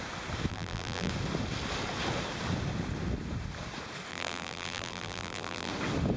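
Water rushing and splashing along a sailboat's bow as it moves through choppy sea, with wind buffeting the microphone.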